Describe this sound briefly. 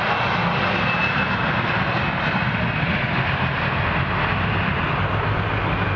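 Airbus A321 jet engines spooling up to takeoff thrust.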